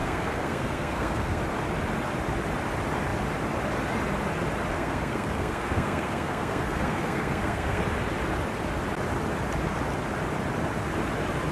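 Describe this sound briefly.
Strong wind blowing, a steady rushing noise with no distinct events.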